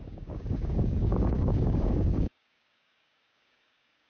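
Wind buffeting the microphone on a Yankee 38 sailboat under sail, with water rushing along the hull. The rumble grows louder, then cuts off suddenly about two and a half seconds in.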